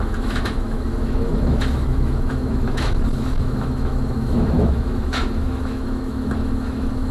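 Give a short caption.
Trolleybus moving slowly, heard from inside the cab: a steady hum over a low running rumble.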